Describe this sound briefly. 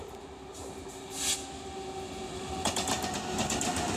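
Punjab Mail express train passing at speed behind an electric locomotive. A faint whine falls in pitch as the locomotive approaches.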